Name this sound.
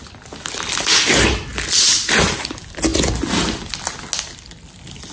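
slime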